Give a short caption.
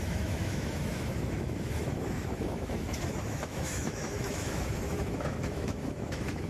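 Metre-gauge steam locomotive 99 7240-7 running along the line, heard up close at its front end: a steady, unbroken noise of wheels on rails and running gear.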